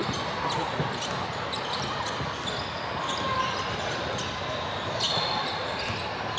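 A basketball being dribbled on a hardwood court, with sneaker squeaks and the echoing chatter and noise of a busy hall behind it.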